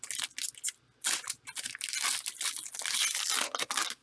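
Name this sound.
card pack wrapper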